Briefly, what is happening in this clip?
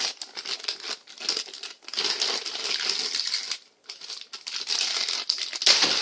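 Thin clear plastic bag crinkling as hands handle a coiled cable inside it and pull it out.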